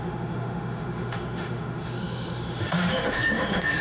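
Kitchen room tone with a low steady hum, then a sharp knock about three seconds in followed by light clinks of a coffee mug and spoon.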